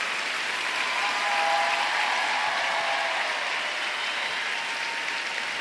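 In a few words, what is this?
crowd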